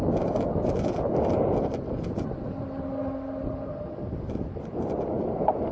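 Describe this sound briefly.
Wind buffeting the moving camera's microphone in swelling and fading gusts, with scattered light clicks and rattles.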